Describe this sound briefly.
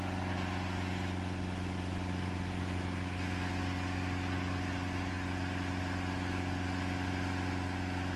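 Cummins 4BT four-cylinder turbodiesel held at steady revs during a burnout, the rear tires spinning and smoking.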